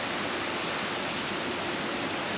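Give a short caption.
Steady rush of water falling into an ornamental pond, a continuous even roar with no break.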